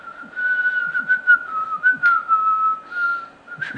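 A man whistling through pursed lips: one long, slightly wavering note that slowly sinks in pitch. It stops a little before a short, loud breathy burst near the end.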